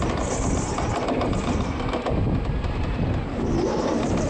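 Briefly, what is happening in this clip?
OTL Storm electric go-kart driven hard on a smooth indoor track: the motor whine dips and rises with speed, and the tyres squeal in three spells through the corners over a steady chassis rattle and rumble.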